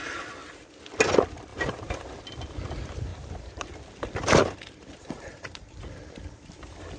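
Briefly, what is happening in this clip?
Bicycle being ridden over paving slabs: a steady noise of tyres and rattling.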